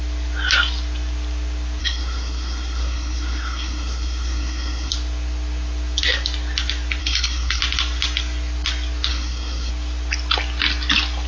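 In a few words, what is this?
chewing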